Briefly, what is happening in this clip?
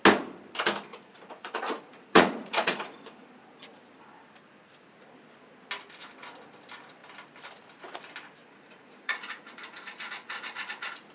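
Hand work on a 1963 Chevrolet C10's door and side trim.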